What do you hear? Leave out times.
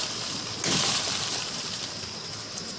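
Repeated sharp blows of a hand tool striking wood.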